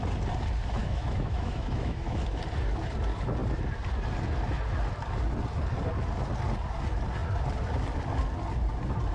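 Riding noise from a cyclocross bike on a dirt and leaf-covered trail: steady wind buffeting the microphone, mixed with the tyres rolling and the bike rattling over the ground.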